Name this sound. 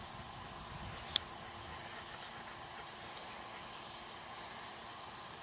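background noise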